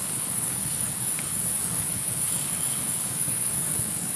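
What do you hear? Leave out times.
Steady chorus of insects, a continuous high-pitched trill that never breaks, over an even rush of rain.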